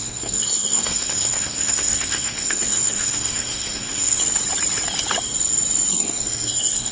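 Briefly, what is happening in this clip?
Night insects trilling steadily at a high pitch without a break, with faint small clinks and handling sounds.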